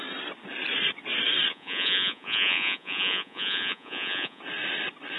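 Barn owl giving its harsh, hissing snore call over and over, each rasp about half a second long with short gaps, a little under twice a second; this snoring is the barn owl's food-begging call.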